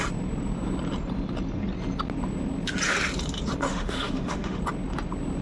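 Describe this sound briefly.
Close-up eating sounds.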